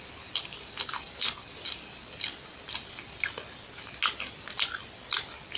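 Close-up chewing of a mouthful of banana, with irregular wet mouth clicks and smacks. The loudest smacks come about a second in and again about four seconds in.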